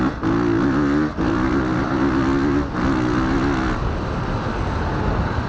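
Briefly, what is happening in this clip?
2021 Honda CRF450R's single-cylinder four-stroke motocross engine under hard riding, its revs climbing again and again through the gears and dropping off between pulls, with wind rush over the microphone.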